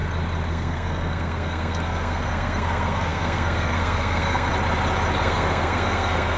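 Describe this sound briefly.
KiHa 261 series diesel multiple unit idling, a steady low engine hum.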